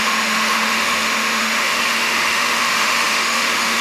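Countertop blender running steadily at full speed, blending a watermelon slushy, with a constant motor hum under the whirring.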